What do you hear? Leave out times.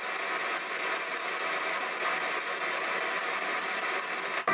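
P-SB7 spirit box sweeping radio stations in reverse through stereo speakers: a steady hiss of static with brief snatches of broadcast sound.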